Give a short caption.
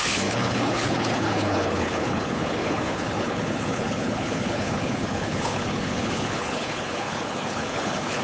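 Ford 5.4-litre Triton V8 starting with aluminum foil stuffed in its tailpipe: a brief steady whine.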